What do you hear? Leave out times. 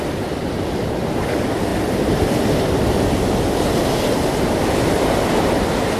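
Ocean surf breaking and washing up over a sandy beach among rocks.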